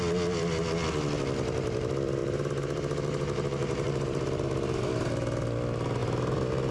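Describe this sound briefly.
Honda TRX250R's two-stroke single-cylinder engine running under load on the trail, its pitch rising and falling with the throttle.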